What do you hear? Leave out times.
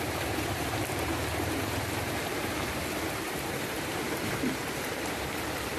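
Steady rain falling on a flooded dirt yard, the drops striking standing puddles.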